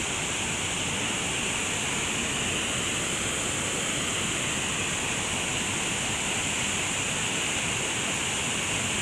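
Steady rush of a creek and small waterfall, an even hiss with no other sounds in it, cutting off abruptly near the end.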